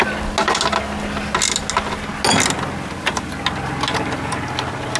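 Socket ratchet clicking as the small 10 mm bolts of a plastic engine cover are driven in, with a few louder clacks of the tool and cover.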